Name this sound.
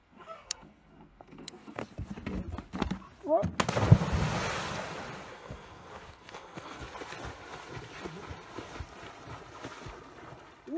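splash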